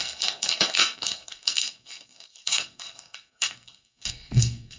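Scissors snipping through the foil wrappers of trading card booster packs: a string of sharp, irregular clicks and crinkles.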